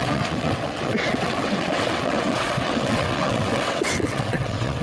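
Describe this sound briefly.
Water splashing and churning around a person's legs as he wades quickly through shallow sea water, a continuous irregular sloshing.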